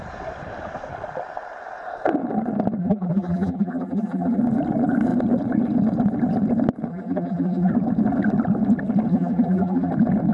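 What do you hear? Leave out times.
Underwater wet arc welding on a steel plate.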